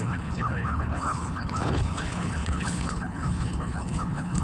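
A flock of geese honking over and over, several calls a second, over a low wind rumble on the microphone, with a couple of sharp clicks about two seconds in.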